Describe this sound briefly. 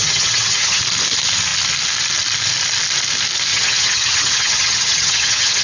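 Raw chicken pieces sizzling in hot oil with garlic and onion in a wok as they are seared.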